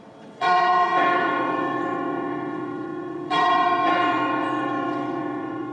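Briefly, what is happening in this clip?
Church bells cast by Rüetschi of Aarau in 1904, ringing after a short near-silence.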